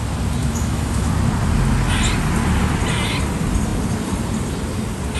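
Crows cawing at a distance: about four short, harsh calls spread a second or two apart, over a steady low rumble.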